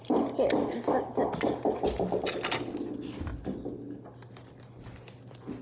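A small ball bouncing on a hard surface: a loud first knock, then bounces coming faster and fainter until it settles about three and a half seconds in.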